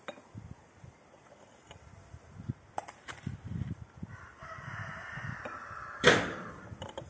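A rooster crows once, a call of about two seconds that starts a little under four and a half seconds in. As the crow ends there is a single sharp knock, the loudest sound here, with scattered light clicks and handling sounds before and after it.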